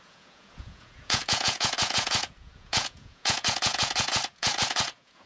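Airsoft rifle firing in rapid bursts of sharp snaps, about ten shots a second. A burst of about a second comes a little over a second in, then a single shot, then a second burst of about a second, a shorter burst, and a quick one at the very end.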